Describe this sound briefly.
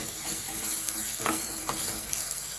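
Sliced onions sizzling in hot oil in a nonstick pan while a wooden spatula stirs them, with occasional light scrapes and taps of the spatula against the pan.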